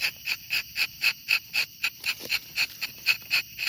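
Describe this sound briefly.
A steady, high insect drone with a wild animal's pulsed call over it.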